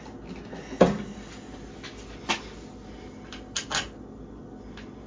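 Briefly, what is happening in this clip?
Sheet-metal breaker-panel front cover being handled as its screws are driven in by hand.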